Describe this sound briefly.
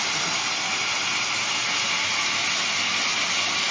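Homemade band sawmill running steadily, an even loud hiss with no breaks.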